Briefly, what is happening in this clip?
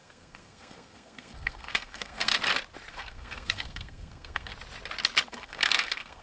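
Nylon tent fabric and its carry bag rustling and swishing in several loud bursts as a packed tent is pulled out of the duffel.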